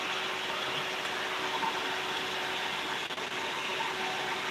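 A steady, even machine whir with a faint constant hum, like a running motor, unchanging throughout.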